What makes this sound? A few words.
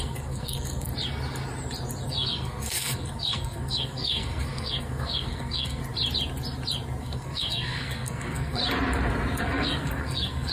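bird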